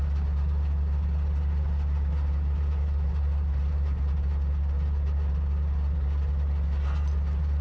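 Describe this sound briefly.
Engine of an old side-loader log truck idling steadily, with a few faint clinks now and then.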